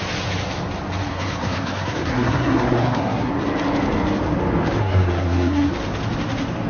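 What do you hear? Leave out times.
A crumpled plastic bag is dabbed and rubbed over wet acrylic paint on a canvas.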